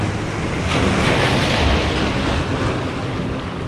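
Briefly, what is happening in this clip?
Sea waves washing over shoreline rocks, with wind buffeting the microphone.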